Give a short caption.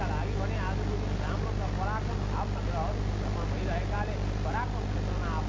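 A man talking steadily over a constant low hum, with a thin steady high whine above it.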